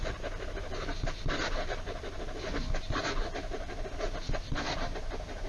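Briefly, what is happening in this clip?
Fountain pen nib (a Bobby Bent nib on a Moonman Ti 200) scratching lightly across notebook paper in quick, looping cursive strokes, with a faint uneven rasp that swells and fades stroke by stroke.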